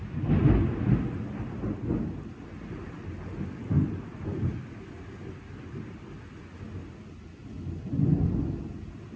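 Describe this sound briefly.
Steady rain with rolling thunder.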